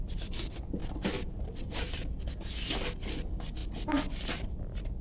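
Soft, irregular rustling and scraping of hands handling vegetables in plastic crates, a string of short brushes and taps, with a brief faint squeak about four seconds in.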